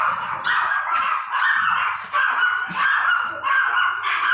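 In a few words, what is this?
dog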